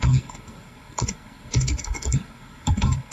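Typing on a computer keyboard: short bursts of keystrokes with brief pauses between them.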